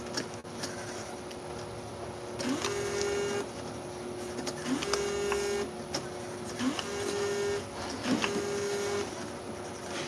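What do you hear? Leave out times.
Automatic jar-labeling machine running: a steady hum from the conveyor, with a short whirring burst as each jar is labeled.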